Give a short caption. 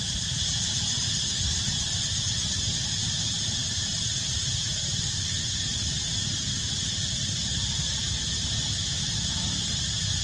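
Steady high-pitched drone of a cicada chorus in forest, over a low steady rumble.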